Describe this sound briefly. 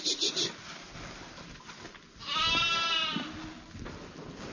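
Lambs bleating.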